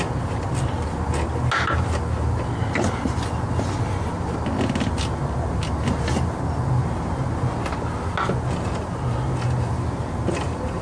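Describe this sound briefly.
Metal hand tools clinking and knocking while working on the engine: a few sharp clinks.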